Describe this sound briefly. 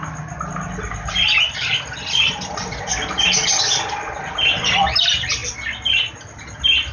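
Exhibition budgerigars chirping and squawking in many short, sharp calls.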